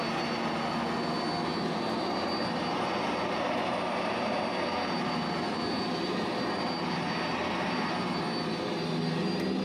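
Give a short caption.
Sanitaire SC679J commercial upright vacuum cleaner running on carpet.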